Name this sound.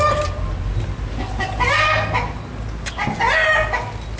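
animal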